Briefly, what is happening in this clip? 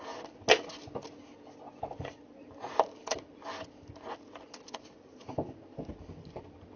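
Leatherworking handling sounds: irregular clicks and taps of tools and leather pieces on a cutting mat and bench, with stretches of scraping and rubbing.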